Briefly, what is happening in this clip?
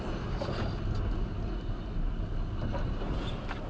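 Car tyres hissing and rumbling on a rain-soaked road, heard from inside the car.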